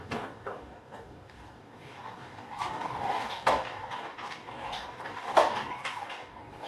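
Handling clatter: a leather bag and items knocked and shuffled on a desk while a pull-down projector screen is drawn down. Small knocks come first, then a rustling clatter with two sharp clacks, about three and a half and five and a half seconds in.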